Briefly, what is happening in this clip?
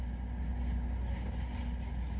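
City bus engine and road noise heard from the driver's cab while under way.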